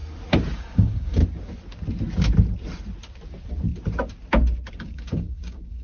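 Someone climbing out through the doorway of a wooden box hunting blind: irregular knocks and low thumps of boots and gear against the blind's wooden floor, walls and door frame.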